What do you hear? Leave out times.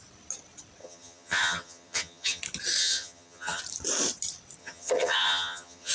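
Close-up chewing of spicy stir-fried noodles eaten with wooden chopsticks: wet, irregular mouth noises broken by scattered sharp clicks.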